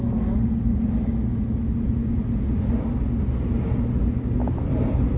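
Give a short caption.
Steady car road noise heard from inside the cabin while driving: tyres and engine giving a constant low rumble.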